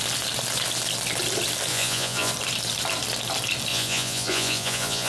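Vegetarian meat chunks frying in hot oil in a wok: a steady, dense sizzle and crackle.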